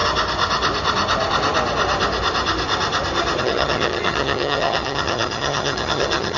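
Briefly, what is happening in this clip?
Model steam locomotive and its train running along a layout, with a fast, steady rasping rhythm, over the murmur of a crowd.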